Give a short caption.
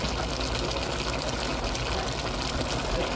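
Pork igado cooking uncovered in a pan, a steady bubbling hiss of sizzling and simmering.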